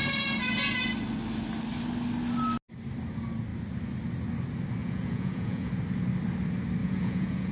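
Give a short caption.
Diesel engine of a heavily loaded lorry running steadily under load in low gear on a steep climb.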